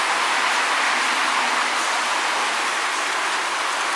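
Steady, even rushing background noise with no distinct events, its energy in the middle and high range.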